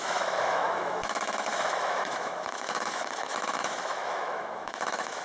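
Machine gun firing blank rounds in short, rapid bursts, about four bursts in all.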